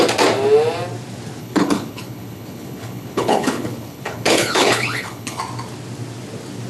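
Plastic toy blocks clattering and knocking together as a baby handles them at a toy table, in four short bursts of clicks. Brief pitched squeaks that bend up and down follow the first burst and the last.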